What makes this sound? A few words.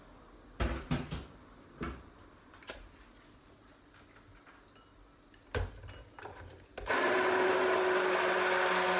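stick blender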